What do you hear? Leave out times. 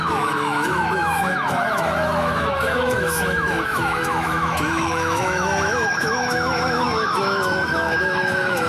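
Several vehicle sirens sounding together.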